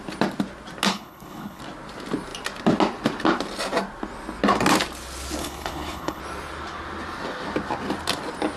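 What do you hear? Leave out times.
Scattered clicks, taps and rustling from hands working on a plastic container, fitting self-adhesive velcro strips and window insect mesh to its walls.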